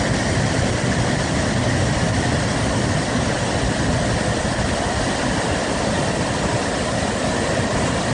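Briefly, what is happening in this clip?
Stream water pouring over a low stone dam and down a rock wall: a steady, even rush of water.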